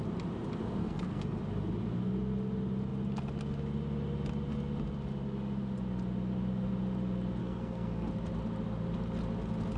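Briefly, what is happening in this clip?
A car driving along a road, heard from inside the cabin.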